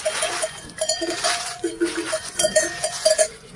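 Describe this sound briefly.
Bells on grazing cows clanking irregularly, in clusters of strikes as the cows move their heads to feed.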